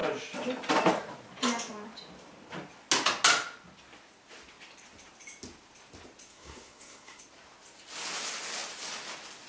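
Kitchen clatter of cutlery and dishes being handled at an open drawer, with two sharp clinks about three seconds in and smaller ticks after. A rustling noise comes near the end.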